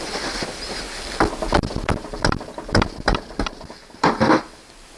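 Metal tools clicking and knocking against a Honda 9.9 hp outboard's powerhead as a screwdriver wedged in its seam is worked to split it from the block. About nine sharp, irregularly spaced knocks fall between about a second and a half and four and a half seconds in.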